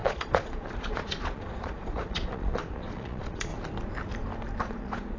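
Close-miked chewing of crunchy food: a string of short, sharp, irregular crunches.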